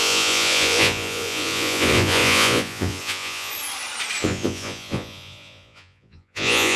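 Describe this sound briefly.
Portable bandsaw cutting sheet-metal channel, three runs: the motor spins up, the blade rasps steadily through the metal, and the saw winds down with a falling whine each time the cut ends.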